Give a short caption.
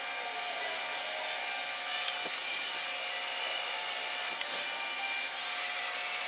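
Steady hum of shop machinery, several tones held at a constant pitch, with a few sharp clicks and taps scattered through.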